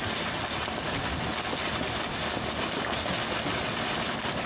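Wind buffeting the microphone and water rushing past a boat moving over choppy water: a loud, irregular, gusty rush.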